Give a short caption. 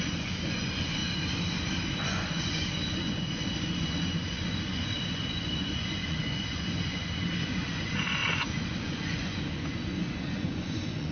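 CSX Q016 intermodal train of double-stacked container cars rolling steadily past, its wheels making a continuous low rumble on the rails. Faint steady high wheel-squeal tones ride over the rumble.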